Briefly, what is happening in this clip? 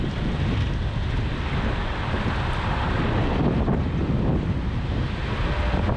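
Wind buffeting the camera's microphone: a loud, steady rushing noise, heaviest in the low rumble.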